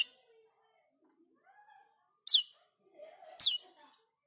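Asian glossy starling calling: three sharp, high whistles that slur steeply downward, one near the start, one about halfway and one near the end, with soft squeaky chatter between them.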